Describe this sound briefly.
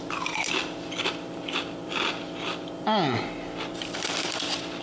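Crunching and chewing of Doritos tortilla chips, bitten off and chewed in a string of short crisp crunches.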